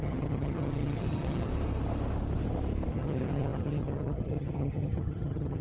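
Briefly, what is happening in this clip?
Bajaj Pulsar 220F motorcycle riding along a rough dirt track, its single-cylinder engine running steadily under way.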